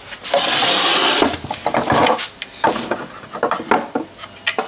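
Glass spice jars being slid and set into a wooden drawer rack: a scraping rub of glass and wood about half a second in, then scattered light knocks and taps.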